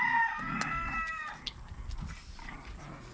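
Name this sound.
rooster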